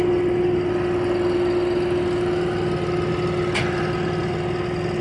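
Tractor engine idling steadily with a constant hum. A single short click comes a little under four seconds in.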